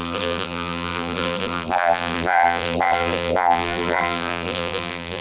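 An animal calling five times in quick succession, short bark-like calls about half a second apart, over a steady background of wind.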